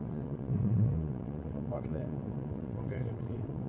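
Steady road and engine noise inside a car cruising on a highway, with a voice sounding over it.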